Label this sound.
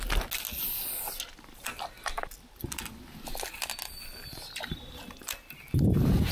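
footsteps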